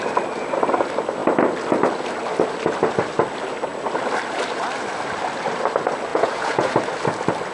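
Distant aerial fireworks bursting: an irregular series of bangs and pops that comes in clusters, with short gaps between them.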